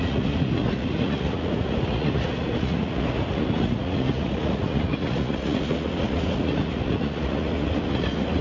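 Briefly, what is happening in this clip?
Freight train of autorack cars passing at speed close by: a steady, loud rumble with a continuous clatter of steel wheels on the rails.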